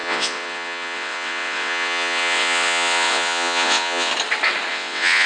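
A car drives past close by, its tyre noise on the road swelling and fading. There are a few light knocks, and near the end comes a short, loud clatter.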